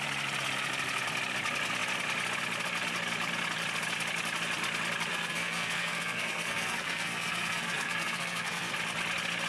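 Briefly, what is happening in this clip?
Microlight trike's engine and propeller running on the ground at a steady low speed.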